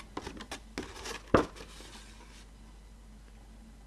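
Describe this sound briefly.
Paper being handled: a folded poster insert and booklet pages rustling and crinkling as they are turned and unfolded, with scattered light taps and clicks.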